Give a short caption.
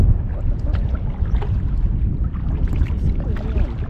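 Wind buffeting the microphone, with small waves lapping and splashing against a sea kayak's hull.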